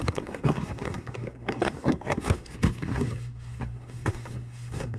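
Clear plastic packaging wrap crinkling and rustling as it is handled, busiest in the first three seconds and sparser after, over a steady low hum.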